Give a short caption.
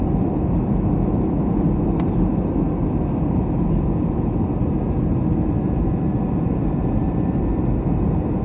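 Airbus A321 jet engine and airflow noise heard inside the passenger cabin in flight: a steady, mostly low-pitched roar with a faint constant hum above it.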